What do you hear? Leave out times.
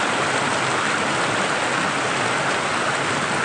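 Stream water rushing and splashing over rock slabs close to the microphone, a steady even rush of white water.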